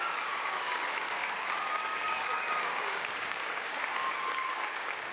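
Audience applauding, with a few voices calling out over the clapping, slowly dying down towards the end.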